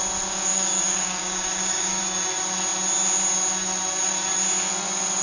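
DJI Mavic Pro quadcopter hovering with mixed propellers, two 8331 low-noise and two original Mavic Pro props: a steady buzzing propeller hum with a thin high motor whine above it. A low rumble cuts off just as it begins.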